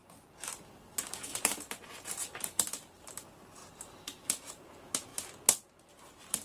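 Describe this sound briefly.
Irregular clicks and clatter of cables and plug connectors being handled and untangled, coming in clusters with short pauses between.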